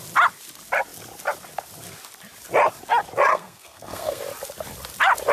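Short, sharp animal cries, about nine of them, some single and some in quick runs of three, from pig dogs and the feral boar they are holding down.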